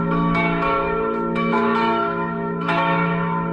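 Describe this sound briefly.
Three swinging bronze church bells, cast by Felczyński in 1988 and tuned to F, B-flat and D, ringing together in overlapping strikes over a steady hum.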